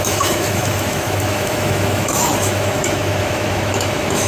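Metal slotted spoon scraping and clinking against an aluminium kadhai as roasted soya chunks are scooped out of the oil: a few sharp clinks over a steady low hum.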